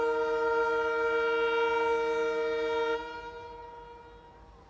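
Horn of an approaching inspection train: one long blast of about three seconds, a chord of several steady tones, that stops sharply and leaves a fading echo.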